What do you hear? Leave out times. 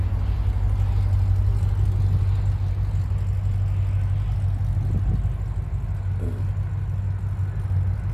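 Car engine running with a low, steady note.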